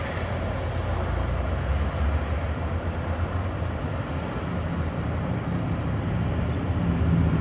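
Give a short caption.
Street traffic noise with a tram running away along the street.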